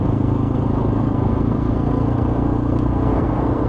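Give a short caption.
Yamaha TT-R230 dirt bike's single-cylinder four-stroke engine running close up from the rider's position as the bike is ridden along a paved road.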